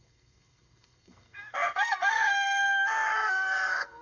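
A rooster crowing: one long cock-a-doodle-doo starting about one and a half seconds in, held and stepping down in pitch before it breaks off, followed by fainter, lower calls near the end.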